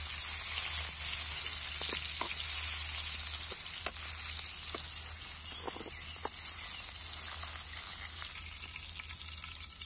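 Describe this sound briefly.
Beef frying hard in oil in a metal pan over a wood fire: a loud, dense sizzle with occasional clicks and scrapes of a metal skimmer and tongs.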